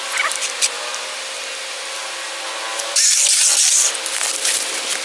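Jeopace 6-inch cordless mini pruning chainsaw running with a steady thin whine from its electric motor and chain. About three seconds in, the chain bites into wood in a loud rasping burst that lasts just over a second.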